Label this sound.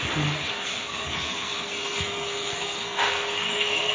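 motor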